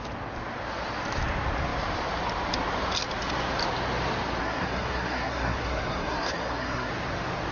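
Keys jingling with sharp metallic clicks, over the low steady idle of a Yamaha Super Ténéré 1200's parallel-twin engine, which comes up about a second in.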